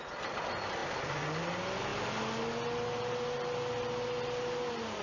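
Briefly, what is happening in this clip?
Scag Tiger Cat zero-turn mower engine running steadily.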